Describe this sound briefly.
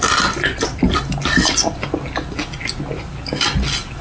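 A person chewing gyro cheese fries, with a metal fork clicking and scraping on a plate.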